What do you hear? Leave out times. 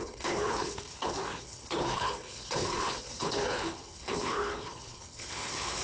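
Water squirted onto a hot stainless steel griddle plate, sizzling and steaming, while a metal scraper scrapes and clicks across the steel again and again, lifting off the cooked-on bacon residue.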